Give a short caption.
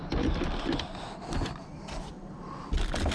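Handling noise inside a car: a few clicks and knocks with rustling, as someone moves about and reaches into the overhead storage compartment.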